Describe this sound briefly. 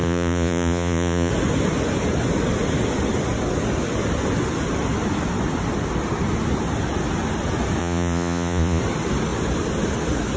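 Waterfall and stream water rushing steadily over rocks, an even continuous noise with no breaks.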